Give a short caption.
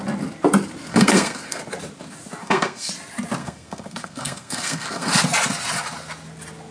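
Hands unpacking and handling packaging: irregular rustles, scrapes, knocks and sharp clicks.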